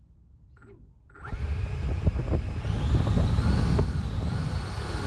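Electric ducted fan of an FMS Futura RC jet spooling up as throttle is given about a second in: a sudden loud whine with a rushing of air that climbs in pitch, then holds steady.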